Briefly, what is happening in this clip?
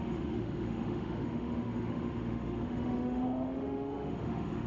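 A group of supercars, Lamborghinis among them, idling at a traffic light with a deep, steady engine rumble.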